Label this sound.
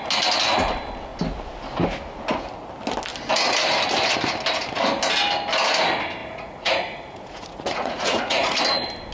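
tractor engine, chain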